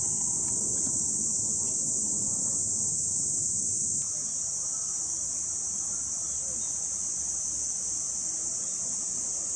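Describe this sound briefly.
Cicadas in chorus: a continuous, steady high-pitched drone, with a low background rumble underneath.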